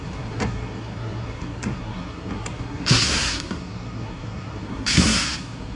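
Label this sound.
cordless drill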